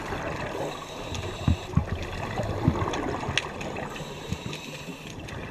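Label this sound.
scuba bubbles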